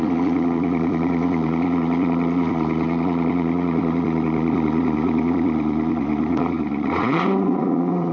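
Chevrolet Corvette C7 Grand Sport's 6.2-litre LT1 V8, heard through an AWE Touring Edition cat-back exhaust, running at a steady fast idle just after a cold start. About seven seconds in the note wavers briefly, and then the idle slowly begins to drop.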